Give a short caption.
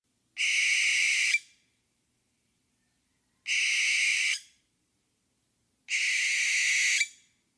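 Barn owl screeching.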